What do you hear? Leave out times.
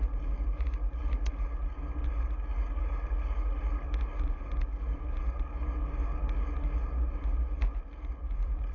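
Wind buffeting the microphone of an action camera on a bicycle as it pulls away from a stop.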